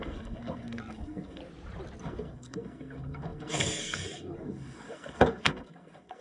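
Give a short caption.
Knocking and rustling handling noise aboard a small fishing boat.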